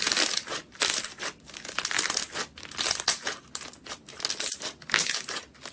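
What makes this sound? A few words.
slime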